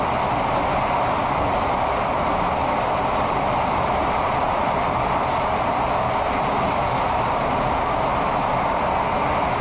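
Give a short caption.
Singapore MRT train running at speed through an underground tunnel, heard from inside the carriage: a loud, steady roar of wheels on the rails and air in the tunnel, unchanging throughout.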